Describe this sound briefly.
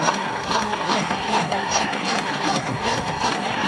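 Outboard motor's electric starter cranking slowly without the engine catching.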